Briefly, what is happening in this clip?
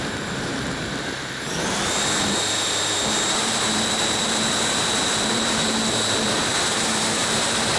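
Motor and propeller of a radio-controlled Super Cub model plane, heard through a camera mounted on the plane, with a rush of air and a steady high whine over a lower hum.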